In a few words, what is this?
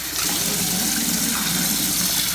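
sink tap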